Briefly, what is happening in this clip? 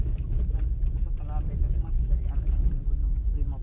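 Inside the cabin of a car driving over a rough, wet dirt road: a steady low rumble of engine and tyres, broken by frequent short knocks and rattles as the car jolts over the ruts.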